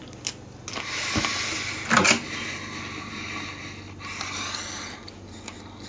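Thin clear plastic food tray being handled, crinkling, with a few sharp clicks, the loudest about two seconds in.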